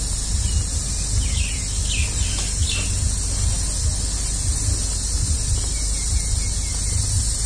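A few short bird chirps about one and a half to three seconds in, over a steady hiss and low rumble.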